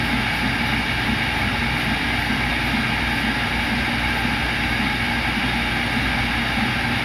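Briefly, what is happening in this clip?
CNC router spindle spinning up.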